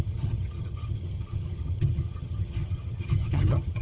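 Soft handling knocks and rubbing as a hand works the chrome shutoff valves under a sink to turn off the water supply: a sudden low bump about halfway through, then a few short knocks near the end.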